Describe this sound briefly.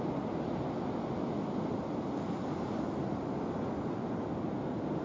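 Ocean surf on the shore: a steady, unbroken wash of noise, with wind on the microphone.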